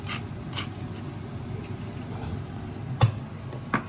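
A pepper mill being twisted over a pan of seared beef, with a couple of short grinding crackles in the first second, over a steady low hum. About three seconds in comes one sharp knock, the loudest sound, like the mill being set down on the counter, followed by a smaller click.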